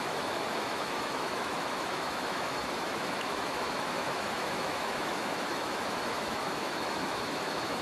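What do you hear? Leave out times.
An MTR M-Train electric multiple unit, running empty as a non-passenger service, goes through a metro station platform without stopping.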